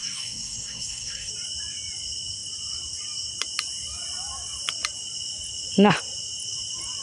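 Steady nighttime chorus of crickets, a continuous high-pitched trill that never lets up. A few small, sharp clicks come near the middle.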